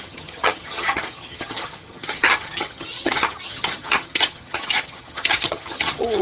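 Indistinct voices at a baseball field, a falling call or shout about six seconds in, mixed with scattered short sharp knocks or claps, the loudest near two and a half seconds in.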